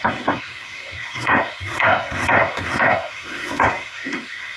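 Kitchen knife slicing garlic cloves on a bamboo cutting board: a string of separate sharp knocks of the blade on the wood, about seven in all, irregularly spaced with four in quick succession in the middle.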